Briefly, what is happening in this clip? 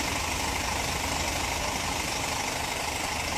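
Heavy diesel engine running steadily at idle, a constant low rumble with a steady hum over it.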